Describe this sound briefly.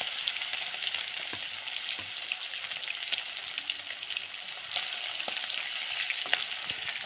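Masala-coated chicken leg pieces frying in hot oil in a kadai: a steady sizzle full of small crackles and pops.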